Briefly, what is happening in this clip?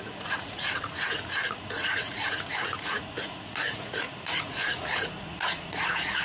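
Metal spoon scraping and stirring a thick glutinous rice flour mixture in a small aluminium pot as it cooks, in quick rasping strokes.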